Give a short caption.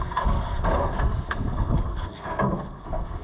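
Wind buffeting the microphone aboard a boat at sea, a heavy uneven rumble, with a few sharp knocks.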